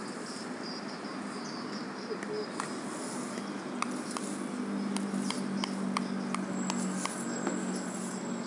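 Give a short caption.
Stiff twig broom scraping over a paved floor as it sweeps fallen leaves, over a steady background of insects chirping.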